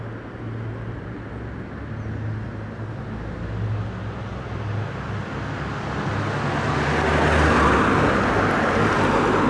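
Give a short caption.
A convoy of fire engines approaching on an emergency call.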